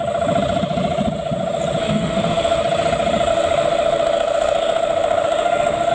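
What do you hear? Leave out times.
Sendaren, the hummer bow strung on a flying Javanese kite, sounding one loud, steady droning note that wavers rapidly as the wind drives it, over a low wind rumble.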